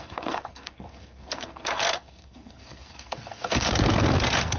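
Racing pigeons at the loft: a few sharp clicks, then a loud rush of flapping wings starting a little over a second before the end.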